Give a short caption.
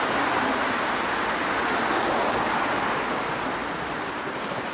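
City street traffic: cars and scooters passing on the road alongside, the noise swelling several times as vehicles go by over a steady background hum.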